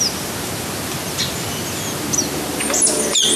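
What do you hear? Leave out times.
Birds calling.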